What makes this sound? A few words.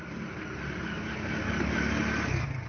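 vehicle engine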